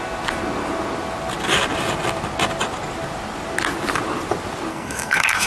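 Fountain pen nib scratching briefly on notebook paper in a few short strokes. Then sharp clicks about five seconds in as the cap of the Pilot 78G is pushed onto the pen.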